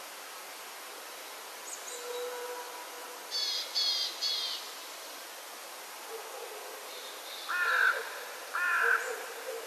early morning sounds waking up in magdas backyard
waking up in the morning in my tent at La Pommerie. Recorded during KODAMA residency September 2009